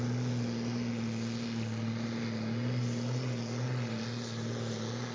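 Ford farm tractor's diesel engine running hard at a steady pitch under full load as it drags a weight-transfer pulling sled. The pitch wavers slightly and dips briefly near the end.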